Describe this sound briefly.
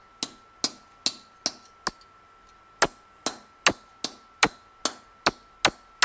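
Rawhide mallet striking annealed copper sheet laid on a steel bench block, gently flattening the air-chased texture.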